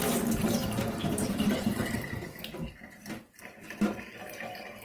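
Kitchen tap water pouring into a metal header tank and splashing into a stainless steel sink, dying away over the first two or three seconds, followed by a couple of light knocks.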